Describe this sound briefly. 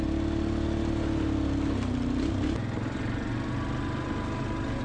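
A small engine running steadily, its pitch wavering up and down.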